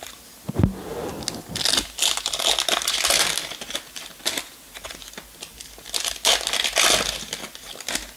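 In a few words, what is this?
card pack wrapper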